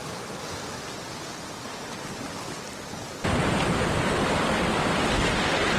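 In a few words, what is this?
ocean waves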